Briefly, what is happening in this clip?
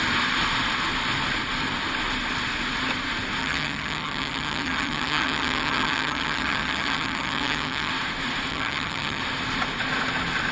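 Ski-Doo 600 X-RS snowmobile running along the trail at speed, its engine drone mixed with track and wind noise.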